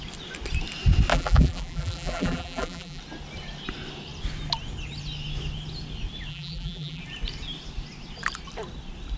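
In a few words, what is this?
kayak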